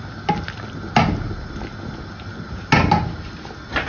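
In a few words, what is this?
spoon and pot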